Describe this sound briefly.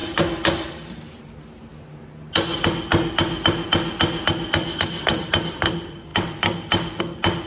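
Hammer striking the steel front spindle of an Allis-Chalmers D17 tractor, knocking rusted pieces of the old dust shield loose.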